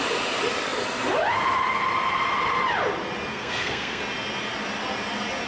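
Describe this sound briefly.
CNC aluminium-profile machining centre running, with a steady hiss and high steady tones.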